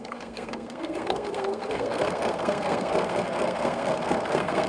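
BERNINA sewing machine with a walking foot quilting straight lines through the three layers of a quilt sandwich: the motor speeds up over the first couple of seconds, then runs steadily with a rapid, even stitching rhythm.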